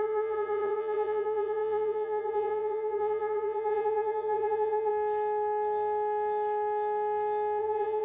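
A conch shell (shankh) blown in one long, unbroken, loud note, steady in pitch.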